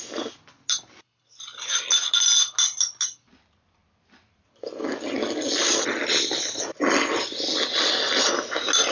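Exaggerated loud slurping of cereal milk off a metal spoon, with mouthfuls being chewed and the spoon clinking against a ceramic bowl. A short burst comes about one and a half seconds in, then, after a pause, a long unbroken stretch of slurping and chewing from about four and a half seconds in, with one sharp clink near the end.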